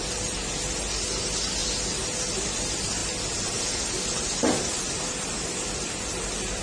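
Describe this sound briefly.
Crab pieces deep-frying in a wok of hot oil: a steady sizzle.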